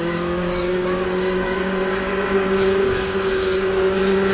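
Kawasaki Z800's inline-four engine running steadily as the motorcycle rides along at low, even revs. The pitch rises a little in the first second, then holds.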